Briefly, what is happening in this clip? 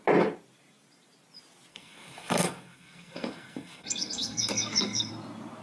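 Three loud knocks on a wooden front door in quick succession.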